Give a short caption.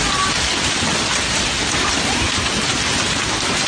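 Heavy rain pouring down in a steady, dense hiss, with many sharper drop hits on hard surfaces.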